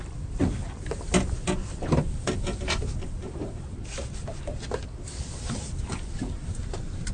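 Scattered knocks and clicks of gear being handled on the deck of a small fishing boat, over a steady low rumble, with a brief hiss about five seconds in.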